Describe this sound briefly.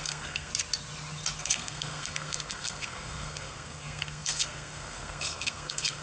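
Small metallic clicks and taps as the internal parts of a Bosch diesel injector (spring, spring seat, pressure pin) are worked loose with a brass pick and handled. The clicks come irregularly.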